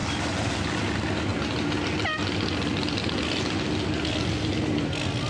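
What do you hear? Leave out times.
Mega truck's engine running loud and steady with a low drone, as the truck comes off a dirt jump and drives across the field.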